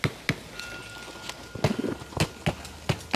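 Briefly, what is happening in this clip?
A plastic plant pot held upside down being knocked and tapped to free a pot-bound bird's nest fern's root ball. About a dozen sharp knocks, irregular and often in pairs.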